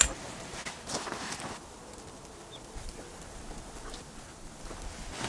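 Footsteps crunching on gravel: a few steps at the start, a quieter pause, then more steps near the end.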